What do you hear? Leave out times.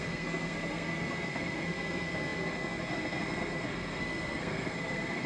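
Steady helicopter engine and rotor noise with a high, steady whine.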